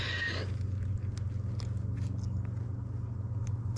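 Gloved hands handling a caught largemouth bass at the lip and its hook: a short rustle at the start, then light scattered clicks, over a steady low hum.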